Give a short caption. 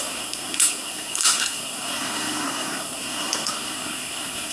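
Small plastic clicks and scrapes as fingers handle an LG F60 smartphone's open back and push a SIM card into its slot. The clicks are scattered and faint.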